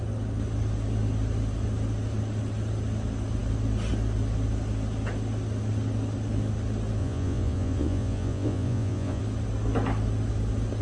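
Bichon Frise dog whimpering in its sleep while dreaming: one short, high squeak just after the start, then a few fainter soft noises later, over a steady low hum.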